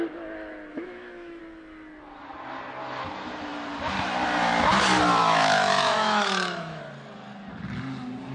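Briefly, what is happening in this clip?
Race-car engines at full throttle on a hillclimb. First a Porsche 911 Cup car's flat-six accelerates hard through several quick upshifts.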